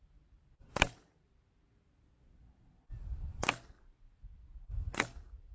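Three shots from a Beeman Commander air rifle, each a single sharp crack, about a second in, near the middle and near the end.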